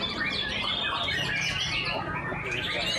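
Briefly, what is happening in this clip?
Many white-rumped shamas (murai batu) singing at once from hanging cages: a dense, unbroken chorus of varied whistles and chirps.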